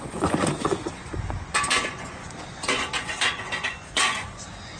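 Charcoal briquettes being handled: soft rustling at first, then a few sharp clicks and knocks, some ringing briefly, the loudest about two seconds in.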